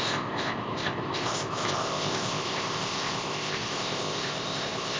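Hand-held spray bottle misting water onto hair: several quick squirts in the first two seconds, then a steady hiss.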